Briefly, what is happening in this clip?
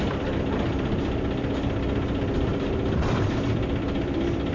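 Inside the cabin of an Isuzu KC-LV380L route bus: its V8 diesel running with a steady drone as the transmission is taken out of fifth gear into neutral.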